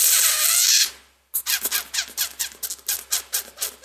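A breathy hiss through the teeth lasting about a second, then a run of soft, irregular clicks, several a second.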